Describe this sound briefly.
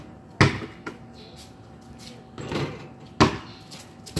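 A basketball bouncing and striking the hoop during shots: a handful of sharp knocks.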